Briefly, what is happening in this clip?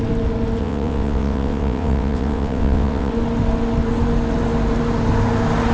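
Electric bike's hub motor whining at a steady pitch while riding, over a low rumble of wind on the microphone and road noise.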